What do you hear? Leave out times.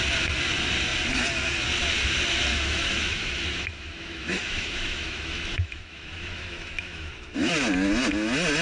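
Dirt bike engine under way, its pitch rising and falling as the throttle opens and closes through the gears.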